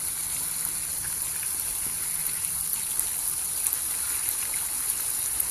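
Water pouring steadily from a plastic bucket onto a small RC helicopter and splashing on the wet grass around it.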